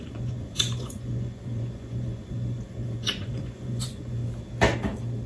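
Crab legs being picked apart and eaten by hand: about half a dozen short, sharp shell clicks with quiet chewing, over a low steady hum.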